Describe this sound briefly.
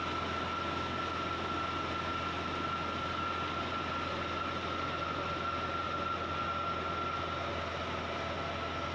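Fiat 640 tractor's diesel engine running steadily under load, driving a thresher through its PTO shaft, with the thresher's machinery running at a constant pace. A steady high whine sits over the drone.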